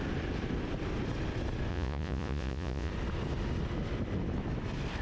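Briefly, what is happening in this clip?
Sodi SR4 racing kart's 390cc single-cylinder four-stroke engine running hard, its pitch rising and falling as it accelerates and brakes for corners. A high tyre squeal comes in at several points through the corners.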